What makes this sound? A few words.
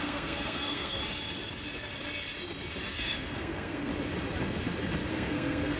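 freight train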